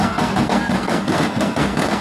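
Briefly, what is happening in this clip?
Drums beaten in a fast, steady rhythm by a walking procession, with crowd voices underneath.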